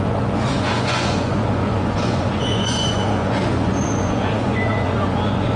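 Steady low hum with an even hiss of background noise inside the car, ignition on and engine not running, with a few faint, brief high tones.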